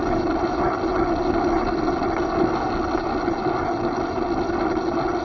R. Jaguaré - Jaguaré, São Paulo - SP, 05344-030, Brazil - DEPi – Descida da Rua Jaguaré de bicicleta
Este áudio faz parte da oficina de representações do grupo de estudos Devaneios Experimentais e Poéticas Imaginativas (DEPI). A proposta é registrar os sons característicos do “lugar” de cada participante da atividade, refletindo sobre os sentidos explícitos e implícitos emanados por aquele local.
Parte-se do entendimento da bicicleta como lugar. Assim, coloca-se em relevo a relação pessoal com a bicicleta em sua aproximação com o corpo sensível, afinado com as vibrações e sons produzidos pela máquina em uso. Para acentuar estes rangidos, cliques, vibrações e ruídos, e evitar outros sons intensos provenientes da cidade, foi improvisado um microfone de contato afixado ao seat tube (tubo do selim). O resultado é uma representação da imagem sensorial que informa a pilotagem quase em nível subconsciente. Pertencente simultaneamente aos domínios sonoro e tátil em sua experiência direta, aqui traduz-se no domínio sonoro em sua redução enquanto representação.
Região Sudeste, Brasil, 3 September 2021, 17:20